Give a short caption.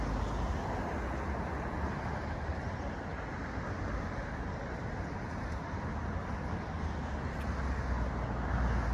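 Steady low background rumble of outdoor noise.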